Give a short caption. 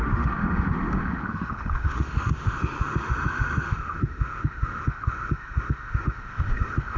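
Scuba regulator exhalations heard underwater.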